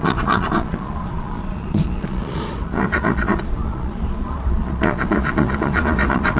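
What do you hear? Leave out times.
A coin scratching the latex coating off a paper scratch card in quick back-and-forth strokes. It comes in several bursts broken by short pauses, with a single sharp click in one pause.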